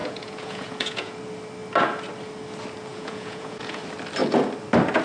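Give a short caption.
Sharp plastic clicks and knocks from the carrying handle of a Fluke bench oscilloscope as its grey side hubs are pulled out and twisted to reposition the handle, with the heavy instrument being shifted on the bench. About seven separate knocks come at irregular intervals.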